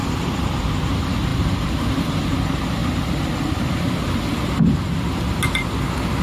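Steady low background rumble, with one dull thump about four and a half seconds in and two faint clicks just after.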